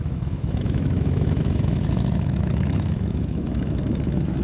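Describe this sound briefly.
Engines of parade vehicles driving past.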